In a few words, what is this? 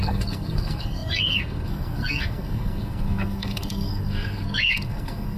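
quail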